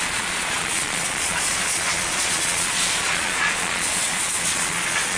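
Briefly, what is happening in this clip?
High-pressure washer jet spraying water onto a truck driveshaft and its universal joint on a concrete floor: a loud, steady hiss that starts abruptly, with a steady low hum underneath.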